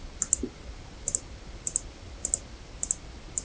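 Computer mouse button clicked over and over, about once every 0.6 seconds, each a quick double click of press and release, flipping an on-screen input switch off and on.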